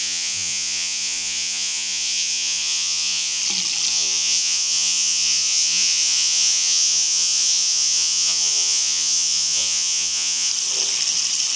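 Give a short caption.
Meat pieces on the bone frying in hot oil in a nonstick pan: a steady sizzle, with a few light scrapes and knocks now and then as a spoon and spatula turn the meat.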